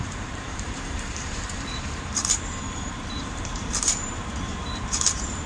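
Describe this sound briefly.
ET22 electric freight locomotive pulling a train of wagons slowly away from a standstill, a low rumble growing louder as it nears, over a steady hum.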